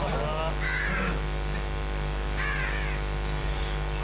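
Two faint crow caws about a second and a half apart, over a low steady hum from the sound system.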